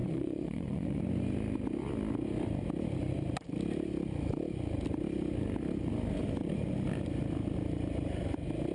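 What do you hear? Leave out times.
Dirt bike engine revving up and down without a break as it is ridden hard over a rough, twisting woods trail, heard close up from the rider's helmet camera.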